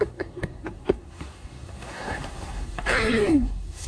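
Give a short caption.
A man giggling uncontrollably: a quick run of short, high-pitched laughs that fades into breathy gasps.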